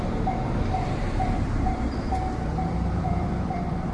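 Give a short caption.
Road traffic noise.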